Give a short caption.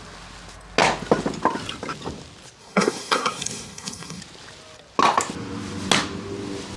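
Split hardwood firewood logs knocking against each other as they are pulled off a woodpile and gathered by hand.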